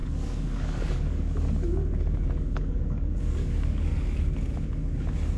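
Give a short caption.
A steady low engine rumble with wind noise on the microphone.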